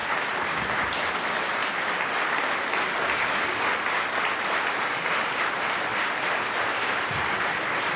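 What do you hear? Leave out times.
A large audience in a concert hall applauding, a dense, steady clapping that holds at the same level throughout.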